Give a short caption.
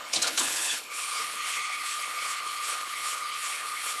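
LEGO SPIKE Prime robot Rubik's Cube solver at work: its motors whir steadily with a thin high tone.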